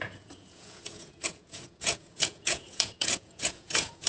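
A spoon working powdered sugar through a metal mesh sieve: a quick run of short scrapes, about three or four a second, starting about one and a half seconds in.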